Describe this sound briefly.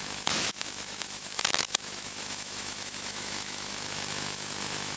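ZMR250 racing quadcopter's motors and propellers, heard through the onboard camera's microphone over the analog video link: a steady multi-tone buzz under a hiss of radio static. Several sharp crackles come through where the video signal breaks up.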